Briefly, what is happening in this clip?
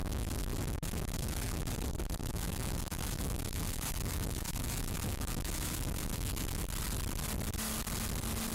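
Porsche Carrera 2.7 RS air-cooled flat-six, freshly run in with new cams, running very loud under load on an engine dyno. Its pitch climbs slowly and steadily as the revs rise from about 2,400 to 6,600 rpm in a power run.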